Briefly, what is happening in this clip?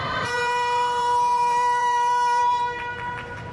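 Crowd voices shouting in a gymnasium.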